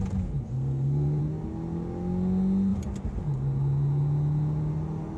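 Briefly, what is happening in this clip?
A 2015 Subaru WRX's turbocharged FA20 flat-four, heard from inside the cabin.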